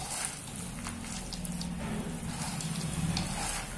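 A hand mixing puffed rice, peanuts and chutneys in a steel bowl: a faint, steady crackling rustle of the crisp grains with small scattered ticks.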